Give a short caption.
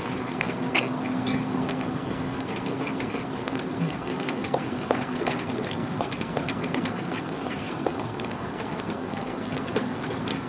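A dog chewing raw fish: irregular small clicks and crunches from its jaws and teeth, with a faint steady hum underneath.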